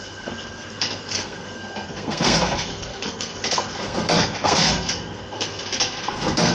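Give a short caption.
Fifty-year-old platen letterpress printing machine running. A few light clicks come first.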